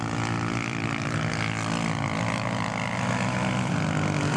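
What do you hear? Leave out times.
ATV engines revving under load as quads climb a sand dune, their pitch rising and falling with the throttle.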